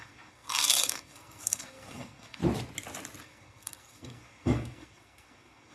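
A man chewing and biting a mouthful of food close to the microphone, with three loud, short thuds about two seconds apart and a brief hiss about half a second in.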